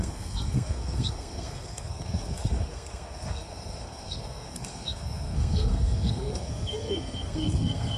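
Horse trotting on a soft dirt arena, its hoofbeats coming as dull, muffled thuds, with faint bird chirps above.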